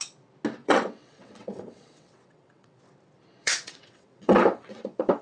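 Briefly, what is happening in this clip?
Sharp metallic clicks and clinks of pliers and side cutters working a thin wire, in two clusters.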